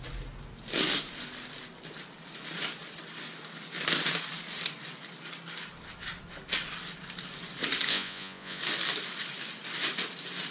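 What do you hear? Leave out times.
Clear plastic shipping bag crinkling and rustling in irregular bursts as it is pulled off a small inverter stick welder.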